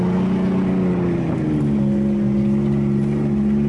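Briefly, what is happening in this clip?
Nissan Frontier pickup's engine heard from inside the cab while driving over sand.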